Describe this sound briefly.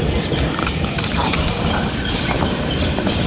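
Steady outdoor background noise at the water's edge with faint, short bird chirps and a few sharp light clicks.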